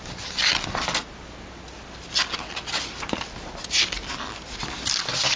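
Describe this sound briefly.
Pages of a paper model-kit instruction manual being flipped by hand, with a quick rustle at each turn, about six turns in quick succession.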